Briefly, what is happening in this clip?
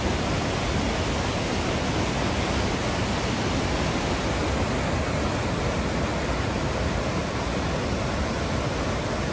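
Waterfall cascading over sloping rock ledges: a steady, full rush of white water.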